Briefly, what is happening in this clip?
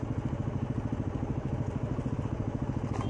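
Single-cylinder Yamaha WR250R dual-sport engine running at low revs with an even pulse.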